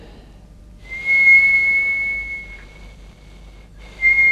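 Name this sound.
whistle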